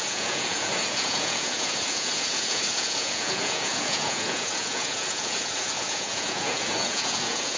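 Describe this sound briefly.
Automatic chain-link fence weaving machine running.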